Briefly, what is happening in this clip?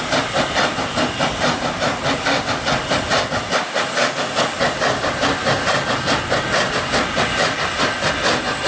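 CNJ 113, a 0-6-0 steam locomotive, running with a steady hiss of steam and a fast, even beat.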